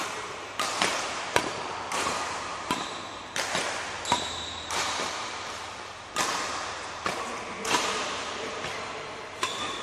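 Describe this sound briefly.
Badminton court shoes stamping and squeaking on an indoor court floor during a footwork drill.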